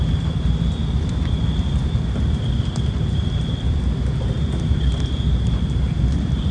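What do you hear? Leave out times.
Backyard rain shower: scattered drops ticking and pattering over a steady low rumble, with a continuous high insect trill.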